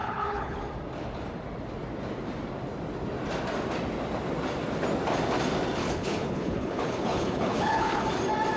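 Budd R32 subway train coming into the station on the express track. Its rumble and wheel clatter build from about three seconds in as the cars pass close. Short horn blasts sound at the start and again near the end.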